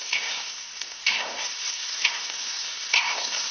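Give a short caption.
Metal spatula scraping and turning chopped pig lung in a large wok, the pieces sizzling steadily in hot oil.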